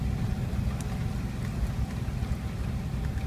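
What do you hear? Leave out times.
Jeep driving on a dirt road, heard from inside the cabin: a steady low rumble of engine and tyres, with faint steady engine tones above it.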